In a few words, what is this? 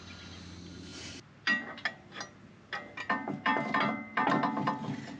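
hand tools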